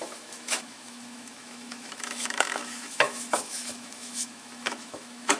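Steel pry bar levering the plastic engine cover of an MK5 VW Jetta up off its rubber grommets. Scraping and rubbing with a series of sharp clicks and knocks, the sharpest a little past halfway and near the end. A steady low hum runs underneath.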